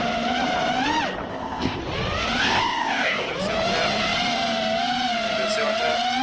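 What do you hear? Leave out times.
Racing-quad brushless motors and propellers whining in flight, the pitch rising and falling with the throttle, over a low wind rumble.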